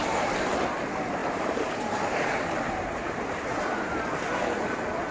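Steady wash of splashing and sloshing water as a crowd wades through a shallow flooded wetland, plunging bamboo fish traps, with faint distant voices and some wind on the microphone.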